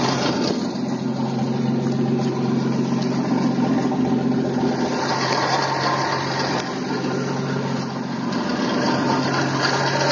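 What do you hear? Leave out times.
Old car engine idling steadily on its first run after four years of sitting, with a steady hiss over the engine note.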